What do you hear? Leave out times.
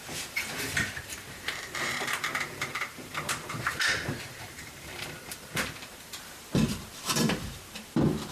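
Woodworking sounds: sharp knocks and clatter of boards being handled, mixed with several short bursts of a cordless drill driving into a cedar board on the wall.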